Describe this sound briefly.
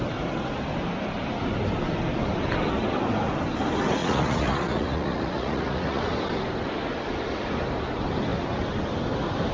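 Rough sea surf breaking and churning against the rocks below: a steady rush of waves without let-up.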